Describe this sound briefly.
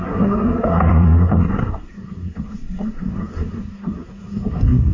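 Low rumble of water and movement around a kayak at anchor.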